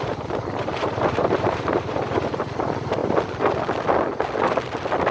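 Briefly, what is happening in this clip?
Wind rushing over the microphone, mixed with the running noise of a vehicle driving along a dirt track; a steady rushing noise that swells and eases.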